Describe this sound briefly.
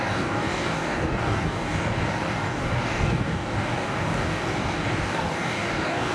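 Steady jet airliner turbine noise from a Boeing 787-8: a constant rush with a few steady whining tones held throughout, mixed with wind buffeting the microphone.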